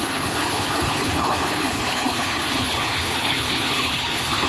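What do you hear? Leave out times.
Wheel loader's diesel engine running steadily under a wash of noise, with a thin high tone that wavers in pitch over it.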